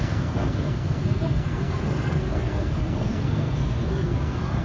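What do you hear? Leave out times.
Steady low rumble of street traffic and engines, with faint voices of people talking in the background.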